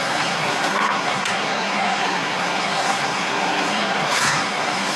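Light clicks of printed circuit boards being handled, then one louder scrape or clack about four seconds in as a small sub-board is fitted against the main amplifier board, over a steady background hiss and hum.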